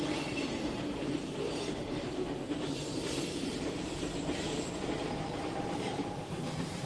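Freight train passing close by, heard from inside a car: steady noise of steel wheels on the rails as centre-beam cars loaded with lumber roll past, then Union Pacific diesel-electric locomotives go by in the second half. The sound eases slightly near the end.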